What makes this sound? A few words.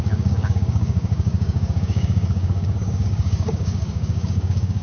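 engine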